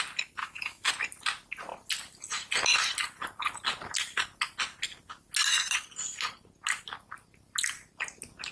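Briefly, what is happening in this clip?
Metal spoon scraping and clinking against a ceramic bowl as it scoops up rice, with close-miked chewing.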